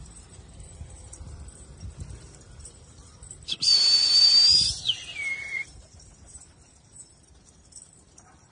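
A loud two-note whistle calling the flying pigeons down: a long steady high note about three and a half seconds in, then a shorter, lower note after a quick drop in pitch.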